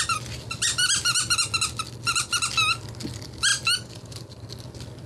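Squeaky dog toy squeaking in quick runs of short, high squeaks as a puppy bites and tugs at it, falling quiet about three and a half seconds in.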